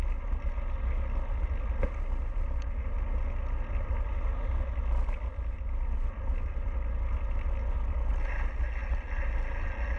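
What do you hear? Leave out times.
Steady low rumble of a moving vehicle, with a few light clicks and knocks over it.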